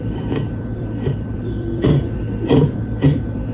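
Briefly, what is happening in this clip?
Rim of a large glass goblet turned upside down and twisted in a plate of salt: a gritty rubbing.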